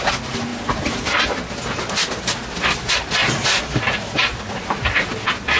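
Hands folding and smoothing a padded fabric changing mat on a table: a run of short, irregular rustles and brushing swishes of cloth.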